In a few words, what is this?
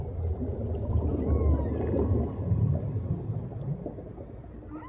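whale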